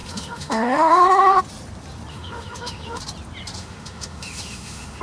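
A hen gives one loud call, a little under a second long and rising in pitch, about a second in, and a short call near the end. Faint, short, high peeps of young chicks are heard in between.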